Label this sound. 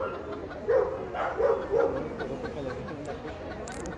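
dog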